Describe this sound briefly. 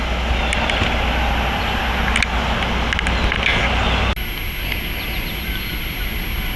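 Outdoor background noise: a steady low rumble, as of wind on the microphone.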